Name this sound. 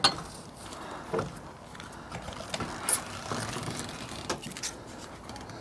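hand tools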